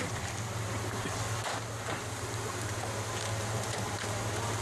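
Large bonfire of joss paper around a wooden royal boat burning, with a steady rumble and low hum broken by a few sharp pops and cracks at irregular intervals.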